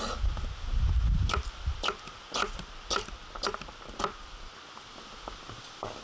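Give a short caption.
Kitchen knife cutting firm potato and carrot on a wooden cutting board: sharp knocks of the blade on the board at irregular intervals, sometimes in quick runs, with a low rumble now and then.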